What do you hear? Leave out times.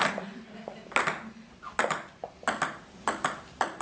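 Small plastic balls, about the size of table-tennis balls, bouncing and clattering on a hard floor.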